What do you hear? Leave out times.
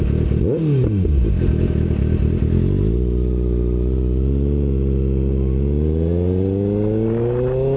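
2024 Kawasaki Ninja ZX-6R's 636 cc inline-four engine accelerating hard, its pitch climbing steadily from low revs.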